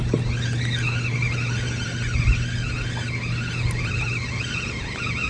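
Spinning reel being cranked in, its gears whirring in a whine that rises and falls with each turn of the handle, over a steady low hum.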